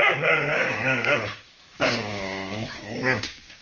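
Whippet in a play bow giving two long, drawn-out growly barks, each about a second and a half, inviting another dog to play.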